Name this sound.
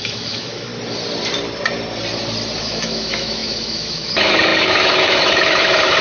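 power tool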